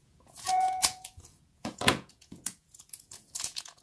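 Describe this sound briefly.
A stubborn foil trading-card pack being torn open, its wrapper ripping and crinkling in a run of short, irregular crackles.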